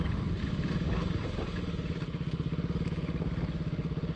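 Single-cylinder KTM RC sports motorcycle's engine running at low revs under the rider, a steady, even throb that settles a little quieter about two seconds in as the bike rolls slowly.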